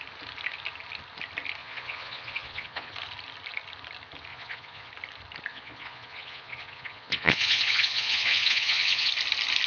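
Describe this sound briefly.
Pork-and-beef meatballs sizzling and crackling in hot oil in a non-stick frying pan.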